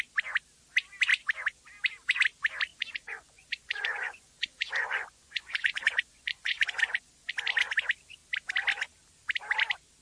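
Quail calling, a quick run of short notes in bursts that repeat irregularly with brief gaps between them.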